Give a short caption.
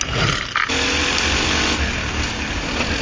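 Polaris Sportsman 570 ATV engine running and revving on a rough dirt trail, with knocks and scrapes from the ride. The sound changes abruptly a few times where shots are cut together.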